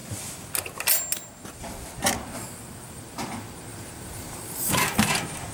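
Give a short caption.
Scattered sharp metallic clicks and knocks from handling the steel-drum grill.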